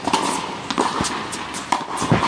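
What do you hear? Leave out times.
Tennis balls being struck by rackets and bouncing on a hard indoor court.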